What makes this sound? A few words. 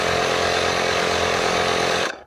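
air compressor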